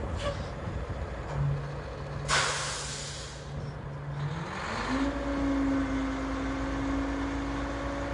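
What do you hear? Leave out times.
Mack quad-axle dump truck backing up, its reversing alarm beeping steadily over the running diesel engine.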